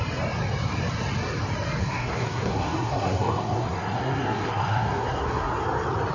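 Steady rush of flowing water, the stream that feeds and drains the concrete raceways of a fish farm.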